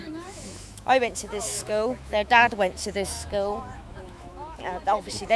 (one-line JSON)
{"title": "Efford Walk One: About High View School - About High View School", "date": "2010-09-14 17:00:00", "latitude": "50.39", "longitude": "-4.10", "altitude": "72", "timezone": "Europe/London"}